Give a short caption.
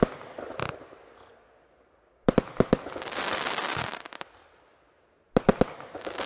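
Riakeo Excalibur fireworks compound firing in volleys.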